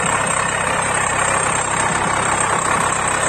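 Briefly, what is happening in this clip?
Engine of a 35-year-old Benassi walk-behind tiller, a Minarelli, running steadily under the operator's hands.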